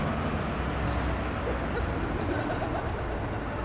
Berlin: Vermessungspunkt Friedelstraße / Maybachufer - Klangvermessung Kreuzkölln ::: 27.06.2010 ::: 01:33